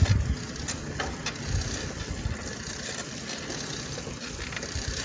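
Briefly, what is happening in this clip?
Bicycle ridden over a smooth concrete floor: the tyres and drivetrain running with a stream of small ticks and rattles, and low rumbling that swells and fades several times.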